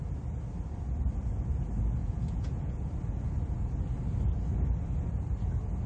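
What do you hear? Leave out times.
Steady low rumble of an ITX-Saemaeul electric multiple-unit train running at speed, heard from inside the passenger car.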